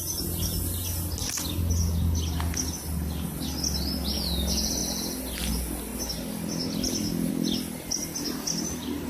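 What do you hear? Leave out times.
Small birds chirping, with many short high calls repeated throughout, over a low rumble on the microphone and a few sharp clicks.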